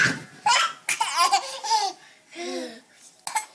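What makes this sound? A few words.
baby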